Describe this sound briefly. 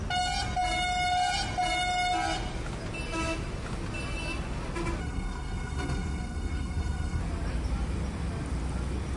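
Vehicle horn honking.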